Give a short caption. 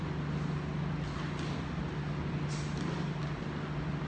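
A steady low mechanical hum with a rushing noise.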